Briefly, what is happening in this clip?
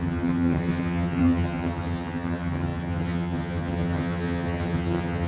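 City street traffic.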